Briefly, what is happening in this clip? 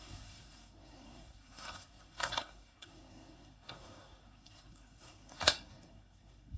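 Foil lid and spoon handled in a tray of wet dog food: scattered soft rustles, crinkles and scrapes.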